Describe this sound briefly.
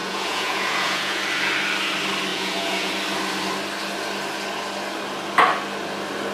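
Electric juicer running with a steady motor hum while carrots and other produce are pushed down its feed chute and ground.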